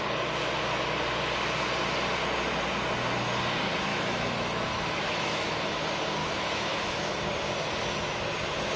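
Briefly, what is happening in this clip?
Airbus A320's two turbofan engines running steadily at taxi power: an even rush of jet noise with a thin whine above it.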